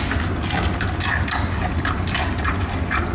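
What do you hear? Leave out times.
Giant panda chewing and crunching food, a run of irregular crisp crunches and bites, over a steady low hum.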